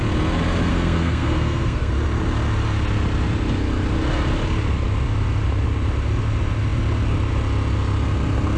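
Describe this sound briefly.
Motorcycle engine running steadily under way on a dirt road, heard from on board the bike, with the engine note rising and falling slightly a few times.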